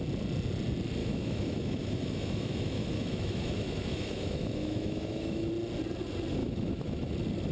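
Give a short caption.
Steady wind and road noise from a vehicle travelling at speed down a mountain road.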